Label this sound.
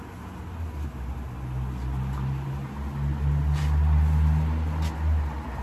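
vehicle engine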